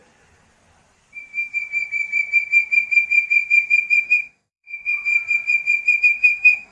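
Young Javan hill partridge (puyuh gonggong) calling: two runs of rapid, even whistled notes, about five a second, with a short break between them, and a few lower notes near the end.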